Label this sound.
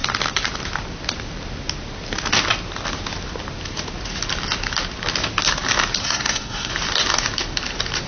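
plastic bag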